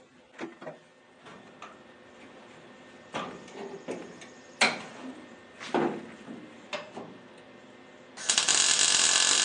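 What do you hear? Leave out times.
MIG welder's arc sizzling in four bursts of welding on the Camaro's sheet-metal rocker seam.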